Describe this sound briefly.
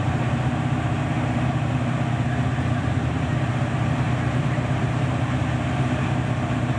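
Drag race car engine idling steadily with a deep, even note.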